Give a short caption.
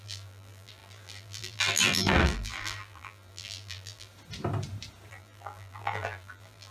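Irregular knocks and clicks of a dog pawing at an open kitchen drawer during clicker training, mixed with sharp clicks from the handheld training clicker.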